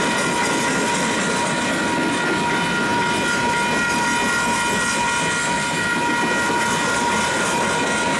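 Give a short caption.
Freight train of refrigerated boxcars rolling steadily past, the wheels clattering over the rail joints, with a steady high ringing tone held over the rumble.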